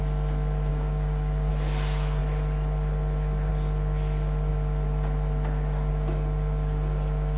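Steady electrical mains hum, a low buzz with a stack of higher overtones that does not change. A brief soft hiss about one and a half seconds in.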